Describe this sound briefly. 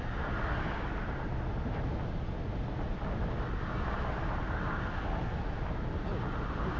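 Steady road and wind noise heard inside a vehicle cab cruising at motorway speed, with a deep, even rumble underneath.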